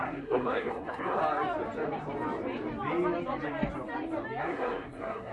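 Several people's voices talking over one another in lively chatter.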